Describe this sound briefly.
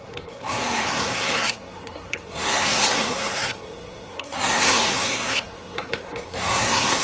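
Knife blade drawn across the 300 face of a diamond-dust sharpening plate.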